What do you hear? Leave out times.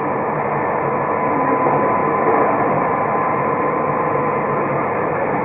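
Interior noise of an electric limited express train running at speed: a steady rumble of wheels on the rails.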